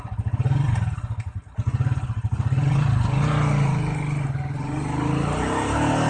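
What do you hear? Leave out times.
Motorcycle engine running as it is ridden along a road, speeding up and easing off.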